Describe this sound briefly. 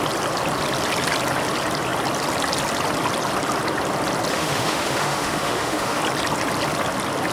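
Steady, unbroken rushing noise, even like running water.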